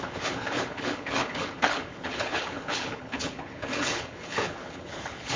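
A large spatula spreading clay-based wallpaper paste over the back of a crumpled brown-paper sheet, a series of quick scraping strokes, a few a second.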